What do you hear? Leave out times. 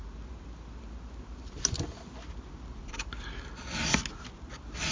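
A craft knife cutting stiff card along a steel ruler on a cutting mat: a series of short scrapes and clicks, with the metal ruler clinking as it is moved and set down.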